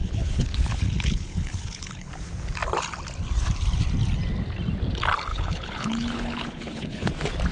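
Wind buffeting the microphone over water lapping and slapping against the hull of a small fishing boat, with scattered knocks and a couple of brief splashes.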